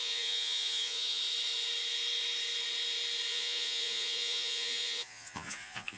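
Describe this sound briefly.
Electric heat gun running with a steady whine and fan hiss, blowing hot air to shrink a plastic bottle onto a spring, with scattered sharp ticks throughout.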